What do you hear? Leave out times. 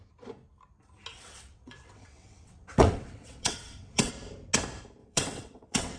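Hammer striking a socket extension to drive seized stock bushings out of a CFMOTO A-arm. A few separate blows and lighter taps come first.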